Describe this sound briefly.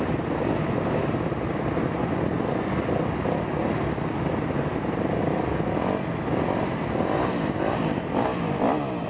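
A crowd of motocross dirt bikes running together at idle, with throttles blipped and revved now and then.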